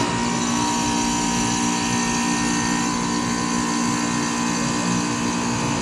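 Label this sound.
air conditioner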